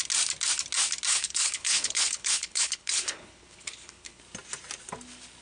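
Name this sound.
spray bottle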